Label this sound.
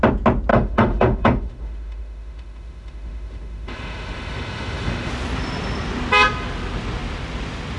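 buzzer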